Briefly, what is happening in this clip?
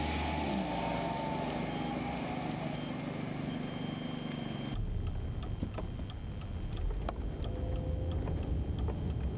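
Volkswagen Golf engine starting and running as the car pulls away and drives past.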